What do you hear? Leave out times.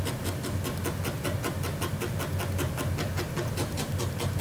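Felting needle stabbing repeatedly into wool.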